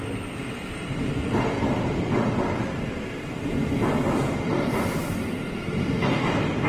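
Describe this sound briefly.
Thameslink Class 700 electric multiple unit pulling out of an underground platform.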